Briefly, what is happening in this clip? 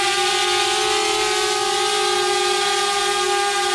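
DJI Mavic Air quadcopter hovering in place, its four propellers giving a steady, loud, high-pitched whine that wavers slightly in pitch.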